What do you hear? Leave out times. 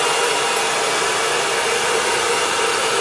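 Hair dryer blowing steadily on a wet toy poodle's coat: an even rushing hum throughout, with a couple of brief faint clicks.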